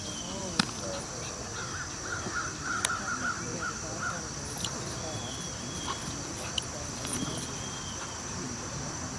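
Outdoor insect chorus, a steady high-pitched buzz with repeating chirps. A bird calls a quick run of about ten notes around one and a half to four and a half seconds in, and a few sharp clicks come from the tug play.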